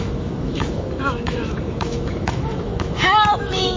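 A basketball being dribbled on an outdoor court: sharp single bounces at uneven intervals, roughly half a second to a second apart. A short voice sound comes about a second in, and a louder voice calls out near the end.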